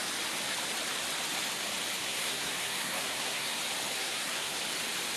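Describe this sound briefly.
Small woodland waterfall and brook pouring and splashing over mossy rocks in a steady rush of water, running full after days of heavy rain.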